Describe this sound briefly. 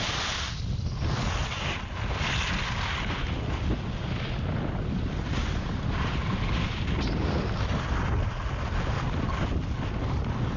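Wind buffeting the camera's microphone at skiing speed, with the hiss of skis sliding and carving on packed snow swelling and fading from turn to turn.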